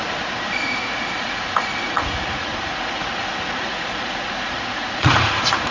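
A table tennis ball clicking twice on the table, a couple of seconds in, then a quiet stretch; near the end a loud thump, and the sharp quick clicks of the ball off bats and table as a rally begins.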